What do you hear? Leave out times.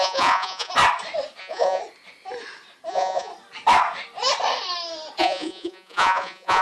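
A baby laughing in repeated bursts of giggles and belly laughs, with a dog barking in short sharp barks between the laughs.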